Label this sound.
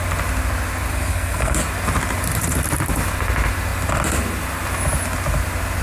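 computer mouse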